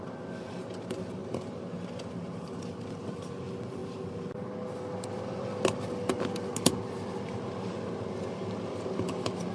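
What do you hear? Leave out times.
Scattered small clicks and taps of LEGO Technic plastic beams and pins being handled and pushed together, over a steady low hum.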